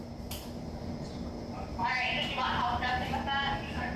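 A voice speaking quietly for a couple of seconds in the second half, over a low steady hum, with a single click about half a second in.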